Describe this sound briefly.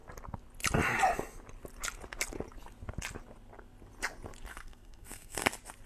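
Close-miked eating: wet chewing of braised pig snout, with sharp crunches of biting into a raw scallion stalk.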